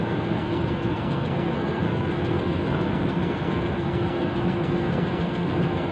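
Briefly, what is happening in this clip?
Fishing boat's engine running steadily, an even drone with a constant hum that does not change.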